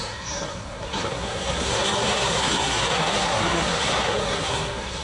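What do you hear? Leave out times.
Demolition excavator working on a concrete building, its engine running steadily underneath.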